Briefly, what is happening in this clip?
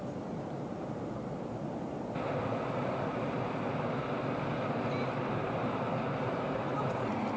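Steady rushing noise of volcanic fumaroles venting steam.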